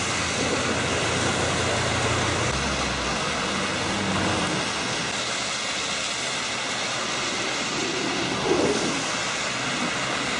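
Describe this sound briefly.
Heavy rain.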